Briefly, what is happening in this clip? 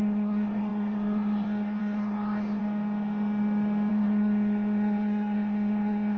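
A steady machine hum.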